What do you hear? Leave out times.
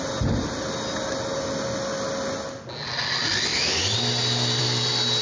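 A shop dust extractor runs steadily, hooked to a pocket-hole jig while holes are drilled, with a few clicks.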